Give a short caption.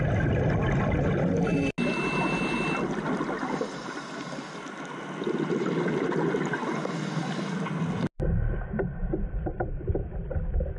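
Scuba diver's regulator breathing heard through an underwater camera housing.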